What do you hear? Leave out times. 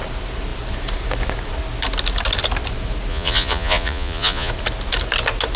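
Typing on a computer keyboard: irregular runs of keystroke clicks with short pauses between them, over a steady low hum.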